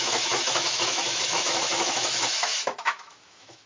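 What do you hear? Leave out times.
A few light knocks.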